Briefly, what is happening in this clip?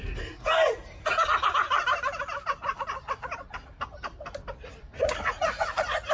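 Men laughing hard, in long runs of quick, repeated ha-ha-ha pulses.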